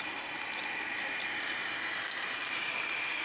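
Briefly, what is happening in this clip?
HO-scale model train, Burlington Northern and Montana Rail Link diesel locomotives pulling hopper cars, rolling past close by: a steady rolling noise of wheels on rails with a high whine.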